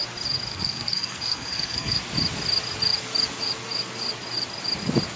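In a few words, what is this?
cricket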